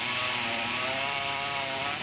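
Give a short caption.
Two-stroke chainsaw idling.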